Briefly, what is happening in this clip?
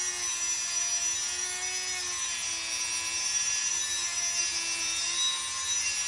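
Dremel rotary tool with a cut-off wheel grinding through a metal rod.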